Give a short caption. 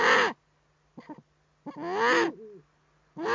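Eurasian eagle-owl calling at the nest: a few quick short calls.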